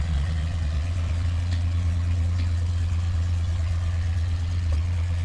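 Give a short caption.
Big-block V8 of a mud-covered off-road buggy running at low revs under load as it crawls over deep mud ruts, a steady rumble.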